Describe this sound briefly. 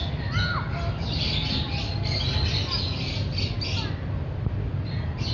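House crows cawing now and then.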